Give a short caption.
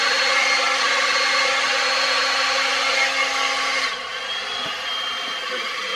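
Handheld hair dryer blowing a steady whir of hot air onto the thin printed filament strands of a 3D-printed lion, softening them so they can be bent into shape.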